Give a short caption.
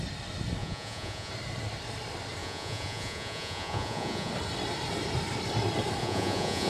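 Steam train running slowly on the line, its wheels clacking over the rail joints.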